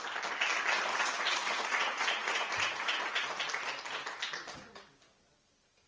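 Audience applause: clapping starts suddenly, holds loudly for about five seconds, then dies away.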